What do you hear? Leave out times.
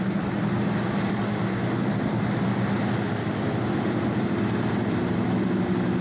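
Large tanker ship passing close by, its engines giving a steady low drone under a constant rushing hiss of water washing along the hull.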